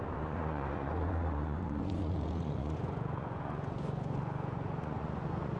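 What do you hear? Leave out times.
Small motorcycle's engine running while riding in traffic, its pitch rising several times as the bike speeds up, over a steady rush of wind and road noise.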